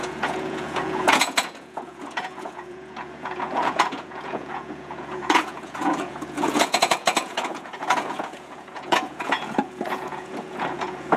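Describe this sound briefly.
Rockblaster hydraulic hammer on a mini excavator pounding and breaking a concrete pool wall: a string of irregular hard cracks and crunches as the concrete breaks and chunks fall, over the steady hum of the excavator running.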